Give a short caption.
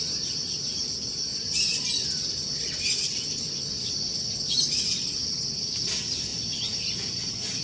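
Steady high-pitched chorus of insects shrilling.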